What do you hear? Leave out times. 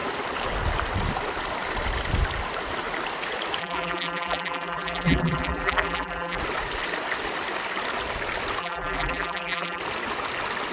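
Shallow river water flowing steadily over the stones, a continuous rushing babble.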